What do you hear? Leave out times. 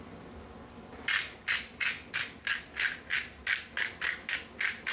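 Black pepper grinder being twisted by hand, each twist a short gritty crunch of peppercorns being ground: two twists, a short pause.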